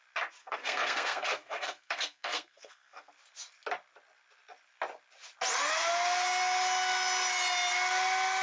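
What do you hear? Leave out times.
Metal hand plane taking repeated strokes along the edge of a hornbeam board, each stroke a short scraping swish with pauses between.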